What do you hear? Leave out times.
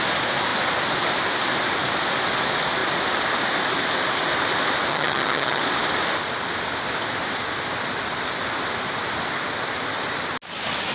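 Fast-flowing stream rushing over rocks: a steady rush of water.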